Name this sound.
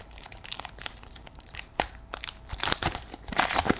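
card pack wrapper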